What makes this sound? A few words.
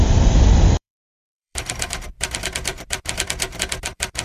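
typing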